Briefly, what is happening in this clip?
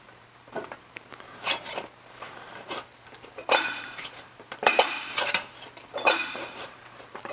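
Metal stretcher working the edge of a sheet-metal motorcycle fender.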